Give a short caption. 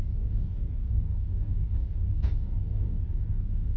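Boat engine running with a steady low rumble, with a couple of faint clicks over it.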